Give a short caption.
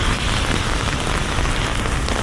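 Steady rain falling.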